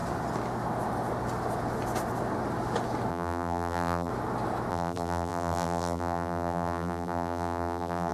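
Steady low hum and hiss of room background noise, with a few faint scratches of a paintbrush on canvas.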